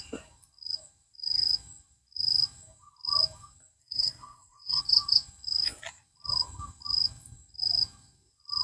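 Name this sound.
shrimp shell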